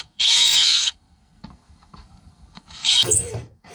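Power drill boring a hole through a boat hull, run in four short bursts, two at the start and two near the end. Its motor whine rises and falls in pitch as the trigger is squeezed and let go.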